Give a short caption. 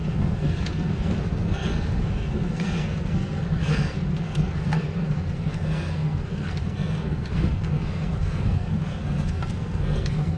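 Steady low rumble of wind and road noise on a bike-mounted camera's microphone as a road bicycle climbs slowly, with scattered sharp clicks.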